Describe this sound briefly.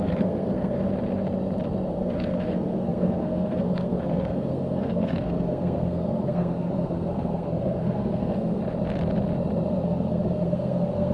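Yamaha Tracer motorcycle engine running at a steady cruising speed, heard from the riding bike.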